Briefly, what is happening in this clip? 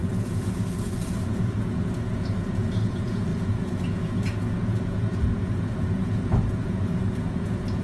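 Sizzling in a wok on a gas burner, with a spatula stirring and a few sharp taps of the spatula against the pan, over a steady low hum.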